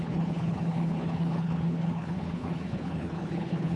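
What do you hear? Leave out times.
Light aircraft's propeller engine heard from inside the cockpit, coming up to takeoff power.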